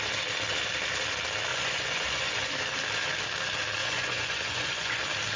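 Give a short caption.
Hot mustard oil sizzling and crackling steadily in a heavy-bottomed pan around a lump of fried onion paste and ginger garlic paste, with a silicone spatula stirring through it.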